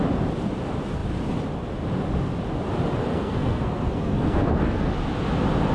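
Wind buffeting the microphone: a steady, loud rushing rumble.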